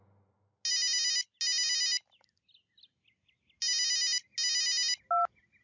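A telephone ringing in a double-ring cadence: two rings, each of two short bursts. Near the end a short beep cuts it off as the call is answered.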